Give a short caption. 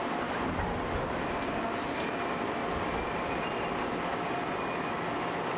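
Seoul Metro Line 2 subway train noise heard from inside the car, a steady rumble with a low hum.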